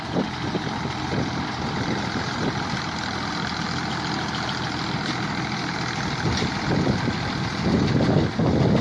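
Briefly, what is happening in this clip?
Deutz-Fahr tractor's diesel engine running while it pulls a New Holland BR6090 round baler picking up paddy straw, the engine and the baler's machinery sounding together. The sound swells and eases a little.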